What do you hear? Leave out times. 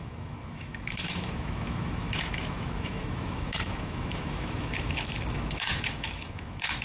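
BB gun shooting: a string of sharp, irregularly spaced pops and clicks, about ten in all, from the gun firing and being worked and BBs striking the cans.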